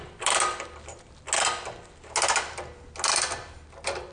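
Ratchet wrench tightening lock nuts, clicking in five short bursts about once a second.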